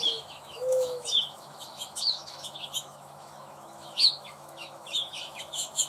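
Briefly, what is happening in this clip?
Small birds chirping constantly in quick, overlapping short chirps.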